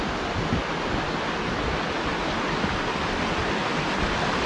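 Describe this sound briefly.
Rushing mountain creek: a steady hiss of flowing water that grows gradually louder.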